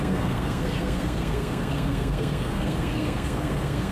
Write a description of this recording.
TONIC OR FUNDAMENTAL SOUND: WIND, SOUND SIGNALS: VOICES, BALL BOUNCE, GIRL SCREAMS, BIRDS, CARS, MOTORCYCLE, CAR HORN, CAR ENGINE, MOTORCYCLE ENGINE, SOUND MARK: URBAN